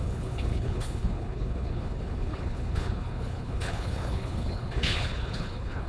Hualien Station, Taiwan - At the train station platform
At the train station platform
Binaural recordings
Hualien City, Hualien County, Taiwan, 14 December 2016, 18:09